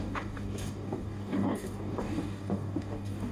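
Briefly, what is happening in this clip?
Hands mixing and pressing crumbly pastry dough in a glass bowl, with quiet scattered rustles and a few light clinks of a metal spoon and the glass bowl.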